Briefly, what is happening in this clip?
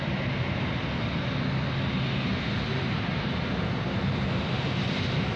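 Jet airliner engines: an Airbus A350 climbing away at take-off thrust.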